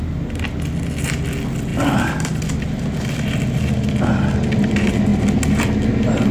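Single-edged razor blade slicing through the plastic interlayer of laminated safety glass along a scored and cracked edge, with scattered small clicks and crackles, over a steady low hum.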